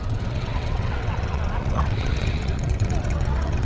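Steady low rumble and rushing wind noise on a motorcycle rider's microphone while riding.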